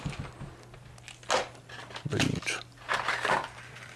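Clear plastic blister pack of fishing line rattles being handled and pried open: a few sharp plastic crackles and clicks.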